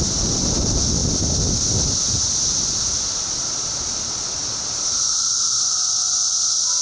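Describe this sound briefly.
Chorus of Brood X periodical cicadas.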